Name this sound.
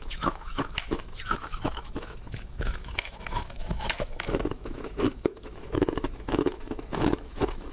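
ice chewing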